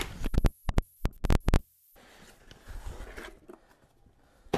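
Cardboard packaging box being opened by hand, with a run of sharp, loud knocks and scrapes between about a half and one and a half seconds in. Softer rustling and handling follow as the plastic warning lamp comes out.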